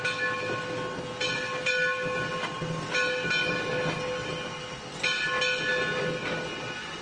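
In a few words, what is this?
steam locomotive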